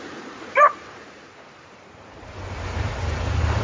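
Small waves washing on a sandy beach and rocks, with wind buffeting the microphone that builds from about halfway through. Just under a second in, a brief chirp-like sound is the loudest thing heard.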